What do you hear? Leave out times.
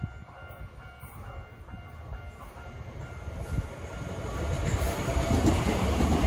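Shizuoka Railway electric commuter train passing close by.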